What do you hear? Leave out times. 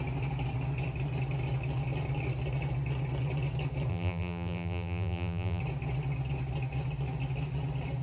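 1969 Chevrolet Camaro's 383 stroker V8 idling steadily with a low, even rumble.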